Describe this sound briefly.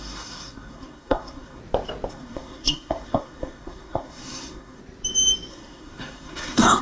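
Whiteboard marker squeaking and tapping against the board as a graph's axes, labels and curve are drawn.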